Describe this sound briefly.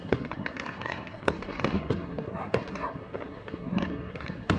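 Many fireworks and firecrackers going off at once: a constant run of pops and crackles.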